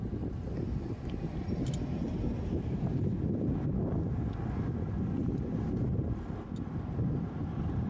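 Wind buffeting the microphone and road rumble from a moving bicycle, a dense low rumble that rises and falls unevenly.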